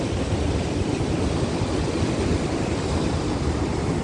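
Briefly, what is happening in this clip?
Ocean surf breaking and washing against rocks and a pier, a steady rushing rumble.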